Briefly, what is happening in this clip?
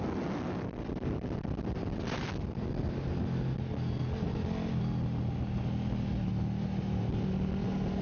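KTM 1290 Super Duke R's V-twin with a full Akrapovič titanium exhaust, heard from onboard at speed, its pitch rising and falling as the rider works the throttle through the bends. A few short rushes of noise cut in.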